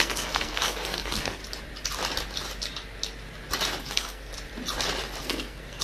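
Crunchy packaged chips being chewed, a run of irregular crisp crunches.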